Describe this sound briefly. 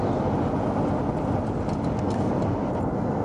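Steady low rumble and rush of a moving vehicle: road and wind noise, even throughout.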